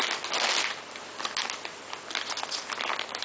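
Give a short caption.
Clear plastic bag of a vacuum-sealed pillow crinkling as hands grab and handle it.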